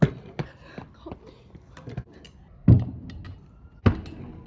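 Stunt scooter on asphalt: sharp knocks and thuds of the deck and wheels hitting the road as tricks are landed, the heaviest about three seconds in and another strong one about a second later.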